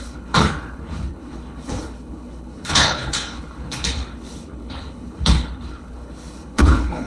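Light-gauge metal shelving parts knocking and clanking as the bottom beams are fitted into the slotted uprights: a handful of separate sharp knocks, the loudest near the end.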